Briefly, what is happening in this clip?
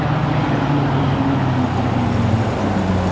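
Fire engine's diesel engine pulling away under load, its pitch rising and settling as it accelerates, over tyre and road noise.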